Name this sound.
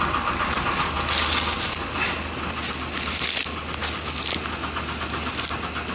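leaves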